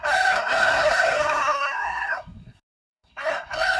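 Banat Naked Neck rooster crowing twice, each crow about two seconds long with a held middle and a falling end; the second crow begins about three and a half seconds in.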